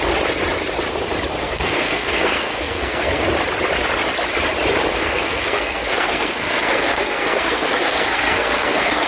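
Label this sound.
water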